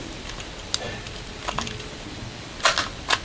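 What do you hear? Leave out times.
Small scattered clicks and taps of a screwdriver working the terminal screw of a plastic DP switch.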